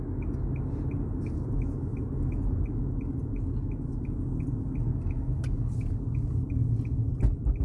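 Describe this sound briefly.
Steady low road rumble inside a moving car.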